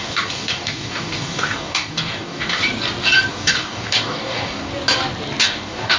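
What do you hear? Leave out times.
Pancit noodles stir-fried in a large wok: a steady sizzle under frequent, irregular clanks and scrapes of a metal ladle and spatula against the wok.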